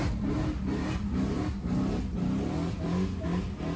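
V8 engine of a 1990s Holden Commodore VS, run with no exhaust, revving hard under acceleration, heard from inside the cabin; its pitch rises and falls in short surges about twice a second.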